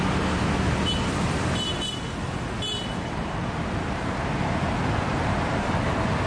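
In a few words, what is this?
road traffic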